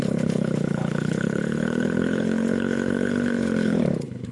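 Rusty minibike's small engine running fast, its pitch dipping and rising again, then dropping sharply to a lower speed about three and a half seconds in.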